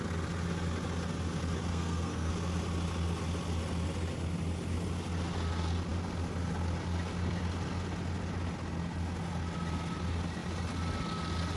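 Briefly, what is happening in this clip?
Kubota rice combine harvester's engine running steadily as it harvests, a loud, even low drone.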